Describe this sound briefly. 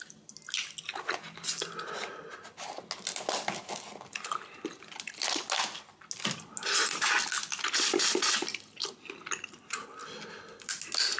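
Close-miked eating of red snow crab and ramen.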